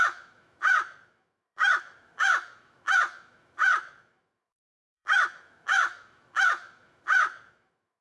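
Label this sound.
bird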